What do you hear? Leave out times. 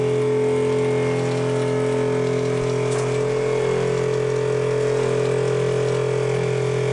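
Spectra Ventura 200T watermaker running on 12 V, its pump giving a loud, steady hum.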